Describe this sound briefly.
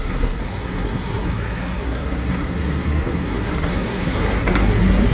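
Road traffic on a main road.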